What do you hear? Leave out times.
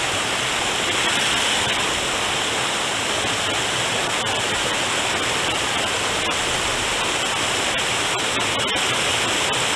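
River rapids rushing over rocks: a steady, loud roar of whitewater.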